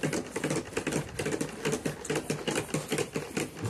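Calves drinking milk from a feeder, a quick rhythmic run of sucking and slurping sounds.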